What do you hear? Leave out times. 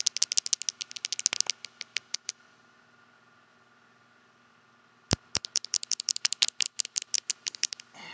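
Rapid tapping on a phone, close to the microphone.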